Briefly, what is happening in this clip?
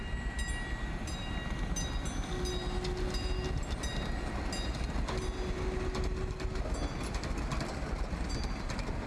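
Miniature ride-on train rolling past on its small-gauge track, a steady low rumble with many sharp clicks of the wheels over the rail joints, and a repeated ringing tone over it.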